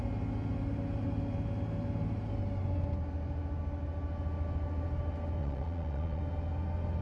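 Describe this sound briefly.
DAF DB250 Lowlander double-decker bus heard from inside the cabin at speed: a deep engine drone under a loud whine from the axles, the whine slowly rising in pitch as the bus gathers speed.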